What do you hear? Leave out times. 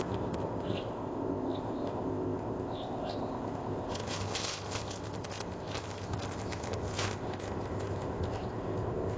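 Crinkling and crackling of a plastic-wrapped self-heating pack handled in the hands, in several short bursts.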